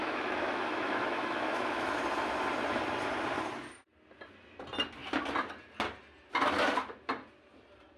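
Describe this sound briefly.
Metal lathe running with a meat grinder's feed screw turning in its chuck.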